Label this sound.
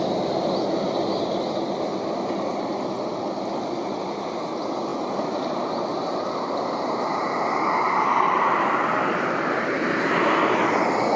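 traffic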